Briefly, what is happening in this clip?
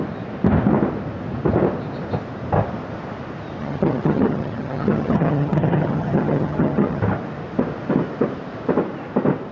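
Distant fireworks display: a steady run of shell bursts, many bangs in quick succession over a continuous low rumble of echoing booms.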